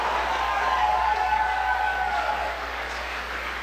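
Audience applauding, with some cheering voices over the clapping; it eases off slightly near the end.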